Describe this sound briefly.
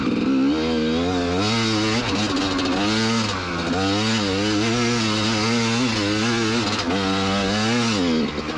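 2002 Gas Gas EC 300 two-stroke single-cylinder enduro motorcycle engine, revving up and down over and over as the throttle is worked.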